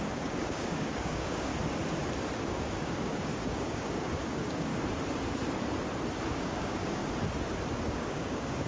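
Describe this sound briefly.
Ocean surf and wind in a steady, even rush, with a few faint ticks now and then.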